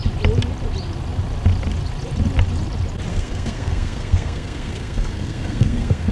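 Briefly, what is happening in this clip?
Steady rush of running water, with a few faint clicks.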